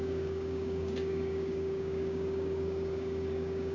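Mazak Quick Turn Nexus 250-II CNC turning center running under power with a steady hum and one constant mid-pitched tone while its tailstock is advanced and retracted. A faint click comes about a second in.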